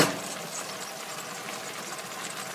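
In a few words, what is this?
kitchen noise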